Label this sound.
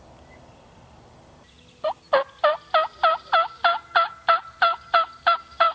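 turkey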